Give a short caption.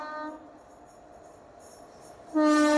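Electric locomotive of an Indian Railways express sounding its horn.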